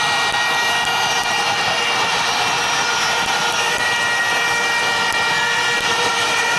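Football stadium crowd cheering a goal, with many plastic trumpets holding a steady, many-toned drone over the roar. Scattered sharp clicks sound through it.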